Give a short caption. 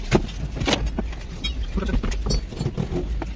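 Irregular clicks, knocks and metallic clinks of hand tools, screws and plastic trim as a car's dashboard panels are unfastened, over a low steady rumble.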